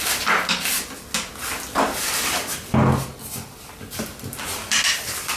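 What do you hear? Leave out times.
Handling of a carbon fibre shooting tripod: irregular clicks, knocks and rubbing as its legs are swung out and their hinge locks are set in their locking positions.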